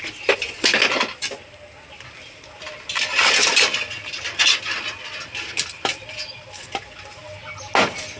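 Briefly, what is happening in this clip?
A knife chopping and splitting bamboo: irregular sharp knocks and cracks.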